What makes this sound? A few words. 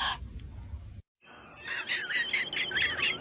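dog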